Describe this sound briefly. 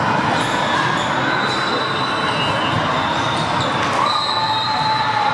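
Busy gym hall ambience: many voices talking at once, with volleyballs bouncing on the hardwood floor and short high squeaks, typical of athletic shoes on the court.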